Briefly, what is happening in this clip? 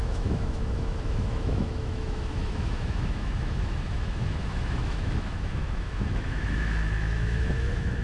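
Car on the move: a steady low rumble of road and engine noise, with wind buffeting the microphone. The engine note rises and falls a few times as the car changes speed.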